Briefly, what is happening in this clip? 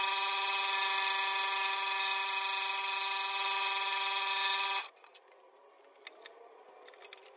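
Scroll saw running with a steady, high-pitched buzz as its blade cuts a thin wooden owl pattern. The buzz comes in three stretches, each breaking off abruptly, with quieter gaps of light clicks between them.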